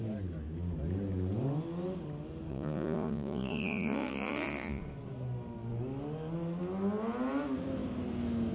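Stunt motorcycle engine revving up and down again and again, with a brief high squeal about three and a half seconds in.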